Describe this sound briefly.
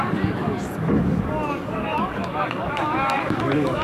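Voices of players and spectators calling out across a soccer field, none close to the microphone, with a few sharp knocks of the soccer ball being kicked scattered through.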